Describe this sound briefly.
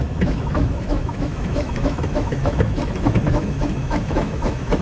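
A small 15-inch gauge steam locomotive running with its carriages, heard from just behind the engine: steam hissing over a dense clatter of wheels on the track.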